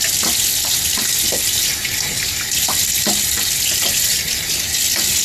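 Bathroom faucet running steadily into the sink, with irregular splashes as water is scooped onto the face to rinse off shaving lather.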